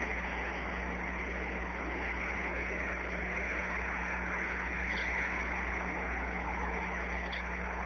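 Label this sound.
rain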